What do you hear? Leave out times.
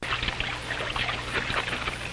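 Irregular rustling and crackling of leaves and branches as men push through dense jungle undergrowth.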